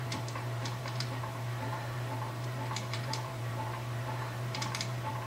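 Small metallic clicks and taps from hands fitting parts on the wire-feed drive of a Lincoln SP250 MIG welder. They are scattered and irregular, over a steady low hum and a faint regular ticking about two to three times a second.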